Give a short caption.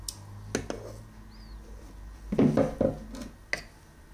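A measuring cup knocking and clinking against a mixing bowl as sugar is tipped in: a few scattered short taps.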